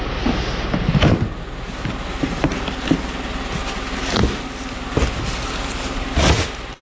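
Cardboard boxes being handled and shifted about, with a handful of short knocks and scrapes over a steady rumble. The sound cuts off suddenly near the end.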